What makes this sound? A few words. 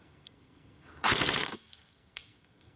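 airsoft gun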